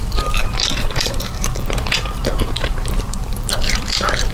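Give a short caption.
Close-miked chewing and biting of sauce-coated shellfish, with many short, crisp crunching clicks scattered irregularly.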